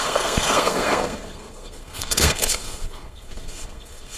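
Pencil drawing a line along a steel combination square on plywood: a scratchy stroke lasting about a second and a half. A little past halfway, a single sharp knock.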